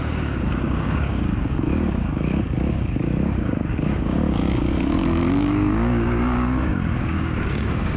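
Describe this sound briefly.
Dirt bike engines revving up and down again and again, more than one at a time, over a steady low rumble.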